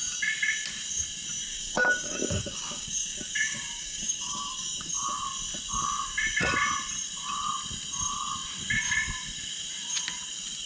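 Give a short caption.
A chorus of frogs and insects: steady high-pitched insect trilling.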